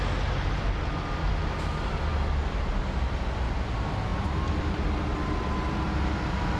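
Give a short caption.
Steady low rumble of heavy vehicles and road traffic.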